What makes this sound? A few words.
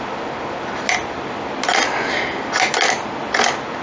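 camera shutter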